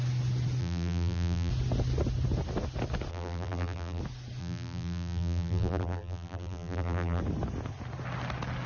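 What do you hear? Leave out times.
Small motorboat's engine running steadily under way, a constant low drone under the rush of water and wind.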